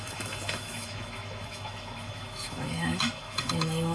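A single sharp tap about three seconds in, as a plastic measuring cup of flour is tipped into a bowl, over a steady low hum; a voice starts near the end.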